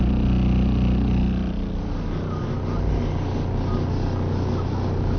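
Four Sundown 15-inch subwoofers in a blow-through box playing loud, deep sustained bass notes, heard through the truck's body. The deepest note fades about one and a half seconds in while a slightly higher bass tone carries on.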